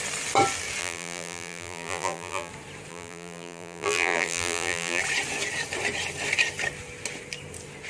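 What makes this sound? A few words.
sizzling food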